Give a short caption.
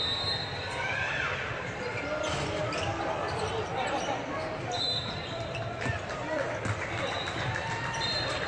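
Basketball being bounced and played on a hardwood gym floor, with indistinct players' and spectators' voices echoing through a large hall. Several brief high-pitched squeaks come and go throughout.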